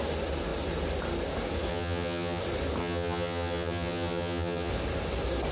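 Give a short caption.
Prawns and masala sizzling with a steady hiss in a non-stick kadai over a gas flame, with a few faint scrapes of a wooden spatula, as the fry is cooked down dry.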